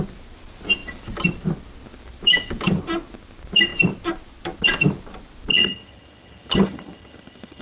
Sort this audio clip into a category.
Sound effects > Objects / House appliances